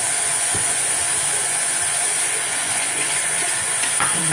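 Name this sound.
water tap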